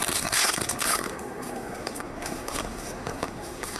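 Foil wrapper of a Chrome baseball card pack being torn open and crinkled by hand. The crackling is loudest in the first second, then goes on as fainter rustling while the cards are pulled out.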